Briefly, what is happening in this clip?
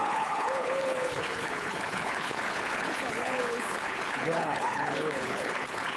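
Audience clapping and cheering, starting suddenly and holding steady.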